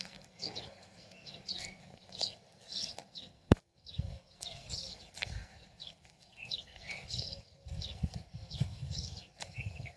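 Birds chirping, short high calls repeated about once or twice a second, over low rumbling bursts. A single loud, sharp click about three and a half seconds in.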